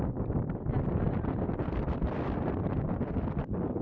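Wind buffeting the camera microphone on an exposed ridge: a loud, rough, fluttering rush, heaviest in the low end.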